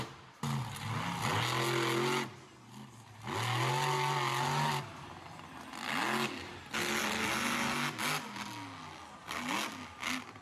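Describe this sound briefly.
Monster truck engines revving hard in a string of throttle bursts, the pitch climbing and falling with each and breaking off suddenly between them.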